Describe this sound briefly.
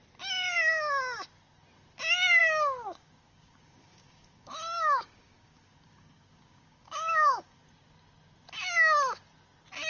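A cat meowing over and over.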